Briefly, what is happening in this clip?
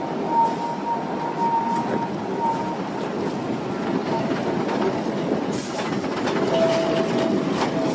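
Heavy-haul trucks and a multi-axle trailer straining to move a crawler crane over rough ground: a dense mechanical rumble with a thin squeal of metal.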